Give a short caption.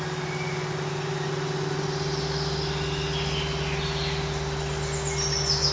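Fantasy ambient soundscape: low sustained drone notes that shift slowly.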